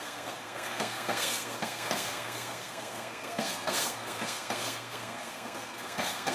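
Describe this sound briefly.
Freight train of ballast wagons rolling past at steady speed: continuous wheel-and-rail rumble with many irregular clicks and knocks as the wheelsets cross rail joints.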